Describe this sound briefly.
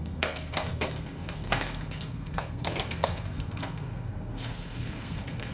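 Protective paper wrap being peeled off a new MacBook's aluminium lid by hand: a run of sharp crackling clicks.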